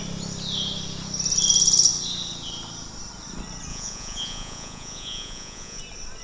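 Insects and birds chirping: short chirps repeating roughly once a second, with a brief fast-pulsing insect trill about one and a half seconds in. A low hum underneath fades away over the first few seconds.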